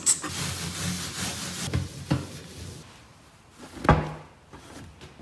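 Scrubbing or wiping on a stainless steel sink draining board, a hissing rub that lasts about two seconds. It is followed by a few light knocks, the loudest about four seconds in.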